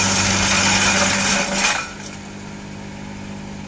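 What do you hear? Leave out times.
Kelani Komposta KK100 compost shredder's motor running with a steady hum while gliricidia branches are fed in. Each feed brings a loud burst of chopping and shredding.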